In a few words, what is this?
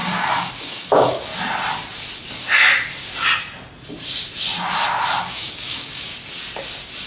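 sanding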